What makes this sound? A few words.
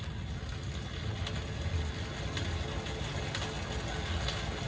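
rooster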